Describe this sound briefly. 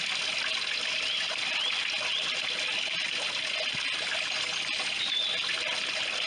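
Small waterfall trickling down a mossy rock face into a shallow pool.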